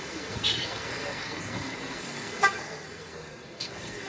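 Street traffic with voices in the background, a brief high chirp under a second in, and a single short, sharp toot of a vehicle horn about two-thirds of the way through.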